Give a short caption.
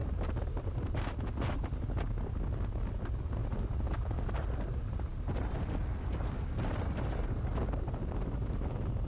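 Wind buffeting the microphone of a BMW R 1250 GS motorcycle on the move, over the low rumble of its boxer-twin engine, with a few short sharp noises along the way.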